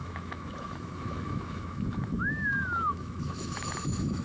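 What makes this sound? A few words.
wind and water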